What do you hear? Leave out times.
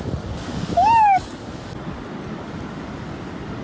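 Storm surf from a strong swell breaking and washing in a continuous rush, with wind on the microphone.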